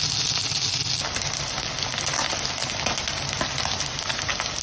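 Cutlassfish fillets sizzling in a frying pan. About a second in, this gives way to a quieter bed of oil with many separate sharp pops and crackles as battered cutlassfish fries as tempura.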